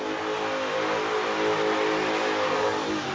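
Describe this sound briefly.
Dodge Charger doing donuts: its engine is revving hard, the pitch climbing and falling again and again, over the hiss of spinning tyres.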